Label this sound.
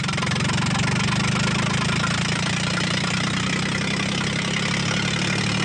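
tractor engine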